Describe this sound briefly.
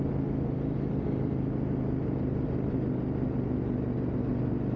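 KTM 890 Adventure R's parallel-twin engine running at cruising speed, with a steady rush of wind noise.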